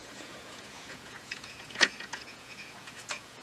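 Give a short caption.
A handful of light, scattered plastic clicks and creaks as fingers squeeze and flex the plastic body shell of a Hornby Class 50 model locomotive, trying to pop it off its retaining clips.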